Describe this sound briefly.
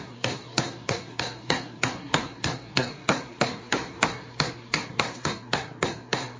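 Metal meat mallet pounding a thin chicken breast flat on a plastic cutting board.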